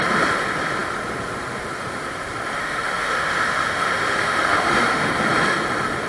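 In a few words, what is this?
surf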